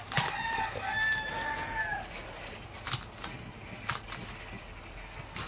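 A rooster crows once in the background: a single call of about two seconds that drops off at the end. Plastic cling film crinkles and crackles as it is stretched over a drinking glass, with a few sharp crackles later on.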